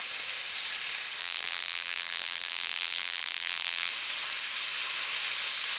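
Rashers of smoked back bacon sizzling in a frying pan over a campfire: a steady, even frying hiss.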